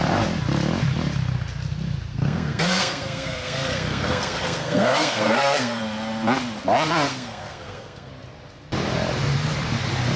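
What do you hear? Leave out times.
Off-road dirt bike engine revving hard on and off the throttle, its pitch repeatedly rising and falling as it is ridden over uneven ground.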